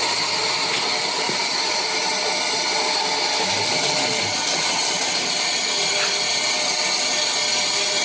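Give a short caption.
Bandsaw running steadily, its blade cutting a curve through a thick slab of green wood with the bark on.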